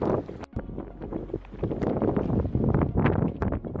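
Strong wind buffeting the microphone in uneven gusts, with a brief drop-out just under a second in.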